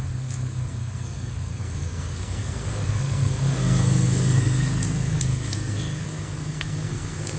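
A motor vehicle's engine running, growing louder about two and a half seconds in and easing off after five, with a few light metallic clicks as steel clutch plates are handled.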